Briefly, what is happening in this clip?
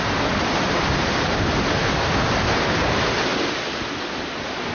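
Sea surf washing against the breakwater, mixed with wind buffeting the microphone in a gusty low rumble.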